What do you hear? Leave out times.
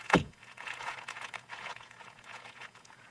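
Clear plastic bag crinkling as a utility knife slits it open.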